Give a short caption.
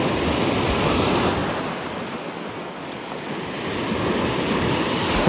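Shore surf breaking and washing up a sandy beach, with wind on the microphone.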